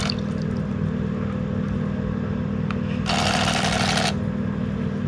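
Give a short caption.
Prototype vibrating fishing lure in a bucket of water.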